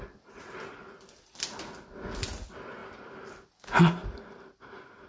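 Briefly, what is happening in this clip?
A man breathing heavily through a series of soft breaths.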